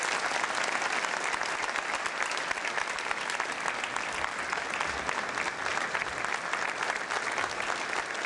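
A large audience applauding, many hands clapping in a dense, steady stream.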